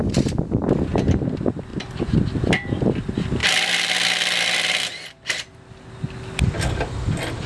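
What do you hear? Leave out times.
DeWalt cordless drill with a socket spinning lug nuts off a car's front wheel.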